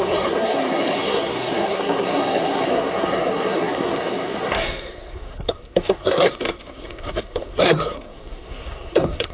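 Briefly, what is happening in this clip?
Dry wood chips and tinder rustling and scraping as they are packed into a beekeeper's smoker.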